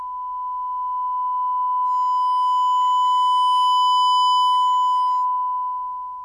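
A steady 1 kHz sine test tone, recorded through an ASUS Xonar U7 USB sound card, swells louder and then fades away. Around its loudest stretch, from about two to almost five and a half seconds in, it turns harsh as distortion sets in: the recording chain is reaching its distortion limit.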